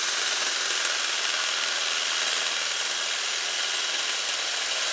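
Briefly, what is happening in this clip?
Ryobi ONE+ cordless drill running steadily at slow speed in reverse, the burnishing end of a screw extractor bit cutting into the head of a stripped hex bolt.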